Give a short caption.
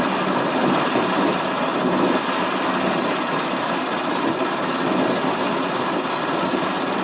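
Film projector running.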